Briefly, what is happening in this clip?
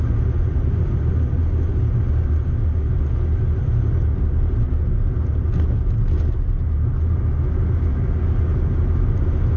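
Audi car driving along, its engine and tyres making a steady low rumble.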